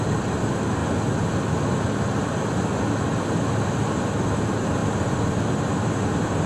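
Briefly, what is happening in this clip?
Steady, unchanging cabin noise inside a Cessna Citation Mustang light jet in flight: rushing airflow mixed with the hum of its twin Pratt & Whitney PW615F turbofans.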